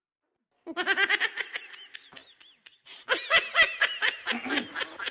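Laughter: quick repeated 'ha' pulses that start about half a second in, with a louder run of laughing about three seconds in.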